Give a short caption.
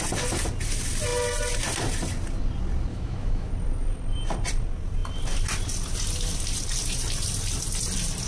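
Steel wool scrubber rubbing back and forth over a soapy metal kitchen-chimney baffle filter, a rough scratchy scrubbing in quick strokes, with water sloshing in a plastic tub.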